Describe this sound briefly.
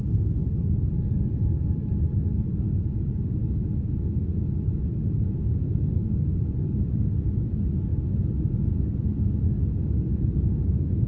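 Steady low rumble of cabin noise inside a Boeing 787-9 descending on approach, with a faint steady whine above it.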